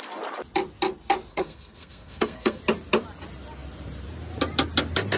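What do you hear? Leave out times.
Hand rubbing and sanding on a truck's steel cab panel.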